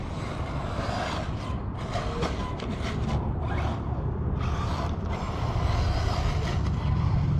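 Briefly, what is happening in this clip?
Kyosho MP9e electric 1/8 buggy running on a dirt track: its brushless motor and drivetrain whine, rising and falling in pitch with the throttle, with gear noise.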